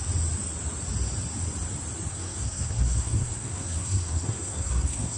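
A steady, high-pitched insect drone that runs on without a break, over a low, uneven rumble.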